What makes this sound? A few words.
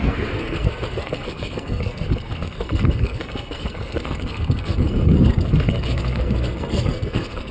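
street traffic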